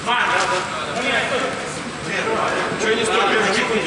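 Men's voices calling out and talking across the pitch, the words not clear.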